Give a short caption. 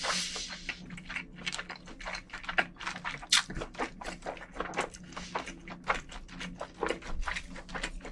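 Close-miked eating of cold naengmyeon noodles and pork ribs: chewing throughout.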